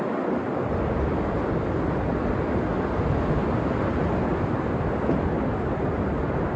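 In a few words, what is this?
wind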